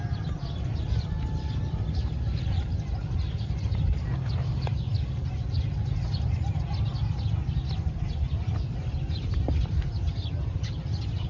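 Small birds chirping in a steady chorus of many short, quick, downward-sliding chirps, over a low steady rumble.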